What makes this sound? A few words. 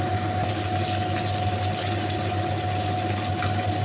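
hum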